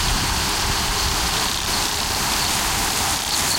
Semi desert insects ravens birds quiet with bad mic noise BADLANDS AB 190818
Very quiet ambience, hot, desert, wind, insects. Stereo spaced EM172s.
ambience, wind, insects, desert